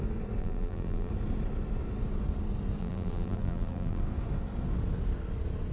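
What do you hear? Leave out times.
Motorcycle engine running at a steady cruising pitch, under a loud, constant rush of wind on the microphone.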